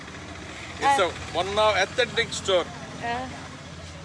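Voices talking briefly over a steady low rumble of street traffic.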